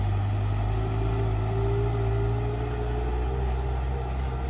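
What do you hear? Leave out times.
Komatsu D31 bulldozer's diesel engine running steadily, its pitch and loudness rising and falling as it works.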